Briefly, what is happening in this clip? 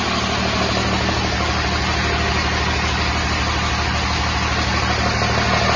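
Turbo-diesel 12-valve Cummins inline-six idling steadily.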